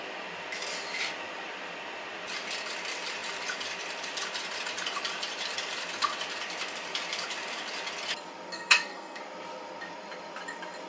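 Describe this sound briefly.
Small clinks of utensils against a glass measuring cup as a sauce is mixed.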